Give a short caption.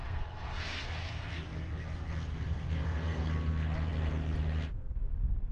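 A propeller aircraft's piston engine running steadily.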